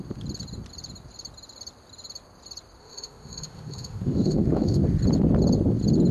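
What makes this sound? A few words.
cricket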